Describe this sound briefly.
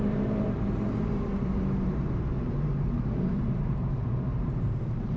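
VW Golf 7.5 GTI TCR's 2.0-litre turbocharged four-cylinder engine heard from inside the car while lapping: the revs climb under acceleration and drop sharply at each upshift, several times over, with a constant low road rumble underneath.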